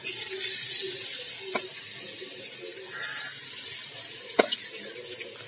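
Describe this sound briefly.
Battered potato pakoras sizzling as they go into hot ghee in an aluminium karahi.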